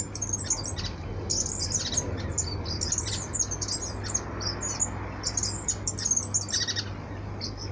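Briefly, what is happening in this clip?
A flock of waxbills chirping constantly, many short, high, thin calls overlapping one another, over a steady low hum.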